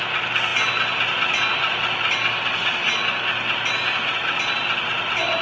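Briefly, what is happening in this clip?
HO scale model train rolling past: a steady whirr of the locomotive motors and wheels on the track, with a light, regular clicking from the wheels.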